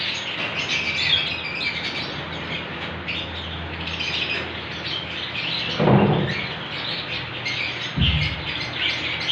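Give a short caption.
A flock of caged lovebirds (Fischer's and masked lovebirds) chattering, a dense, unbroken stream of high-pitched chirps from many birds at once.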